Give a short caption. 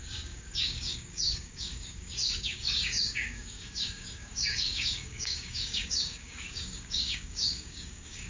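Small birds chirping, short high calls coming in quick runs throughout, over a steady high-pitched hiss.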